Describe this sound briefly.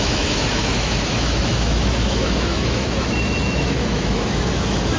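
Utsunomiya Light Rail electric tram pulling into a stop and moving off: a steady rumble and hiss of the tram and traffic on wet road, with a few gliding motor whines.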